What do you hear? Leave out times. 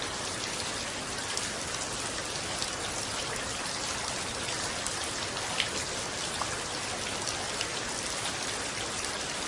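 Steady rain falling on leaves: a constant hiss with many small, scattered drop ticks.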